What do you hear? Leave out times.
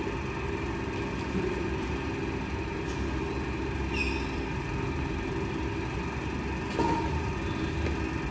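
Badminton rackets striking a shuttlecock in a rally.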